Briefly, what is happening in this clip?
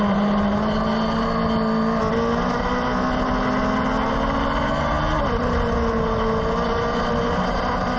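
Track-day vehicle's engine heard onboard at speed.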